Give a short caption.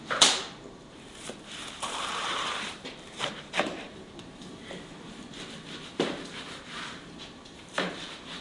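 Sprouted wheat grass and its matted roots being handled on a tray, crisp rustling and crackling with scattered sharp clicks.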